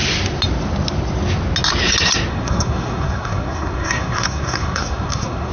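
Metal clicks and snicks of a folding canister stove's pot-support arms being opened out, the loudest cluster about one and a half to two and a half seconds in, then lighter scraping clicks as the stove is screwed onto a gas canister, with a short hiss near the end.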